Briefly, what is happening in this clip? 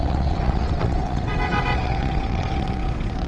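Roadside traffic: a steady low engine rumble.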